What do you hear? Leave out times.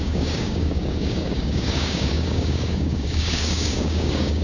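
Wind buffeting the microphone over the rush of open sea water.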